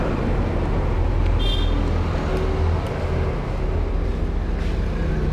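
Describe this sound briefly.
Steady rumble of road traffic, with engine hum rising and falling as vehicles pass.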